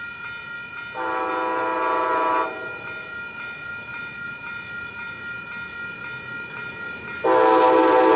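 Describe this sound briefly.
Amtrak Pacific Surfliner train, a Siemens SC-44 Charger and an F40 cab control unit, approaching and sounding its horn in the long, long, short, long grade-crossing pattern. Steady grade-crossing bells ring under the horn.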